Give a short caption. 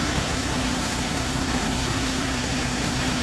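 Briggs & Stratton portable generator running steadily, its exhaust fed through a flex pipe into a car muffler. The low exhaust sound is greatly reduced, so most of the racket left is higher-pitched valve clatter from the engine and a whir and whine from the generator itself.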